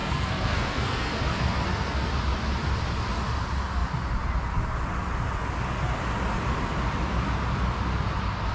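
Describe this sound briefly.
Surf washing on a beach with steady wind noise.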